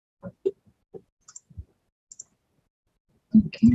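Scattered computer mouse clicks, some in quick pairs, as windows are switched on a desktop. Two louder short knocks come a little over three and a half seconds in.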